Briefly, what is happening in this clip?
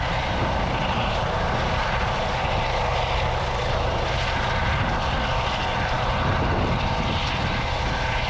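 Helicopter taking off, its engine whine and rotor noise loud and steady.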